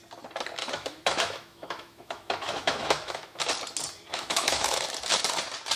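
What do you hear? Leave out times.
Crinkling and rustling of packaging being cut and pulled off a stack of new ceramic nonstick frying pans, in quick irregular crackles, with light knocks as the pans are handled.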